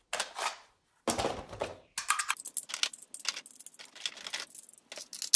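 Irregular plastic clicks and taps from a toy Glock 21 pistol and its small toy shells being handled. The clicks come in a quick, uneven patter, thickest in the middle.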